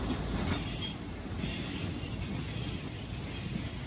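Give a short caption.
A freight train of covered hopper wagons rolls past behind a pair of Dv12 diesel-hydraulic locomotives, making a steady low rumble of wheels on the track.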